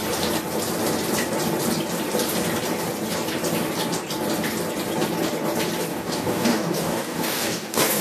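Kitchen tap running into a stainless-steel sink while dishes are rinsed by hand, the water splashing steadily. There is a louder splash near the end, then the sound drops away.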